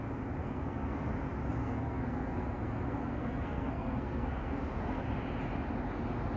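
Steady low mechanical hum and rumble with a constant droning tone.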